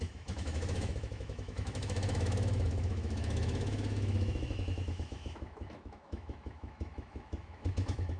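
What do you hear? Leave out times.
Gas golf cart's small engine starting and running as the cart drives up onto the shed floor, surging and easing with the throttle.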